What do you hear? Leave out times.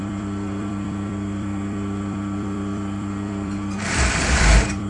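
Steady low electrical hum.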